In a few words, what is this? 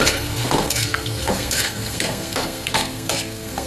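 stir-frying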